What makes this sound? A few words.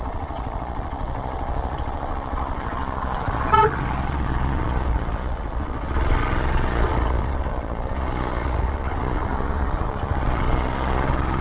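motorcycle engine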